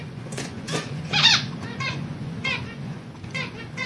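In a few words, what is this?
zebra finch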